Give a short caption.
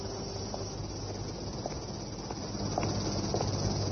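Crickets chirring steadily as a high background drone.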